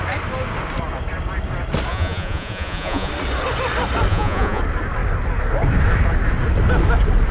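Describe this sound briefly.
Indistinct voices and chatter over a steady low rumble of outdoor noise.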